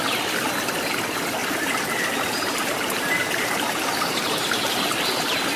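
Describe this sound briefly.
Steady running water, like a stream, with brief high chirps now and then.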